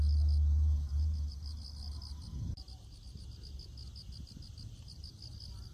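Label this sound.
insects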